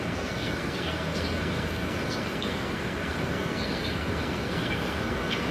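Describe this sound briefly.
Small birds chirping in many short, quick high notes, over a steady low rumble from a Boeing 777 airliner passing high overhead.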